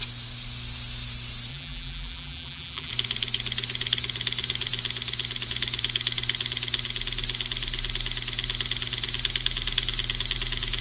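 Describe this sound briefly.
Miniature model steam engine running fast: a steady hiss of exhaust with rapid, even strokes.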